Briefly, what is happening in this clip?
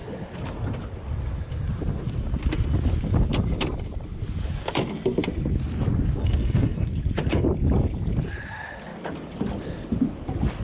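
Wind rushing over the microphone as a small open boat travels across the water, a loud, uneven low rumble, with a few short knocks from the hull.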